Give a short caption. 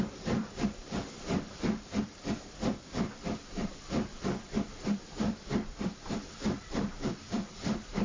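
Steam locomotive S15 No. 506, a two-cylinder 4-6-0, working hard up a steep incline: a steady, even chuffing exhaust beat with steam hiss.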